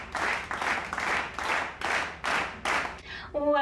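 Hands clapping in a steady rhythm, about two and a half claps a second, followed near the end by a woman's voice calling out briefly.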